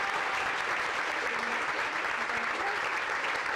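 An audience and the cast applauding steadily, with a held high note rising out of the clapping at the very start and fading within about a second.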